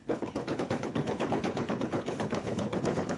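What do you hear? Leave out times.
Thin clear plastic pastry container crackling and clattering in a fast, irregular run of sharp clicks as a pug pushes its head inside it and roots around.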